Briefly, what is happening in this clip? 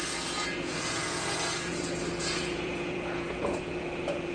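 Table saw running and cutting through a glued-up oak board.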